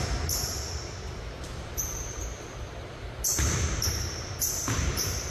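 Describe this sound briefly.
Basketball bouncing repeatedly on a hardwood gym floor as a player dribbles, shoots and rebounds, the impacts echoing in a large hall. Short high sneaker squeaks come in between the bounces.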